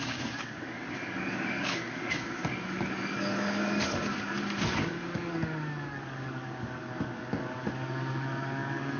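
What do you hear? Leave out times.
Breville centrifugal juicer motor running at its top speed, its whine sagging in pitch and recovering as pineapple spears are pushed down the feed chute onto the spinning cutting disc, with a few sharp clacks along the way.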